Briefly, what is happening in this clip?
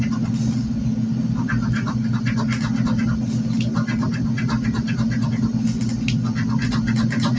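A copper coin scratching the coating off a paper scratch-off lottery ticket, in short runs of quick rasping strokes with brief pauses between, over a steady low hum.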